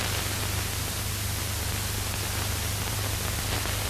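Steady hiss with a low hum underneath: the background noise of an old film soundtrack, with a few faint ticks.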